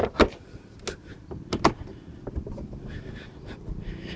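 Plastic engine cover of a Mercedes M272 V6 being pressed down by hand onto its mounts, giving about five sharp snaps and knocks in the first two seconds, followed by lower, steadier handling noise.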